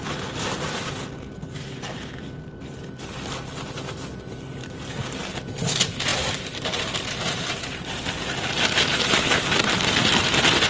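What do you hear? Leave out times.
Clear plastic bag crinkling and rustling as gloved hands work crumbled mushroom spawn into torn cardboard pieces inside it, in handfuls with short pauses.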